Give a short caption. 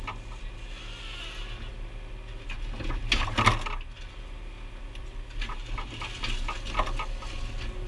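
Mini excavator's diesel engine running steadily, heard from inside the cab as the bucket digs, with scattered knocks and scrapes of the bucket in soil and stones.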